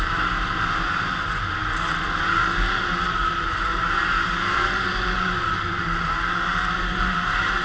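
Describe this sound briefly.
Polaris snowmobile engine running at a steady trail speed, its pitch rising and falling slightly as it goes.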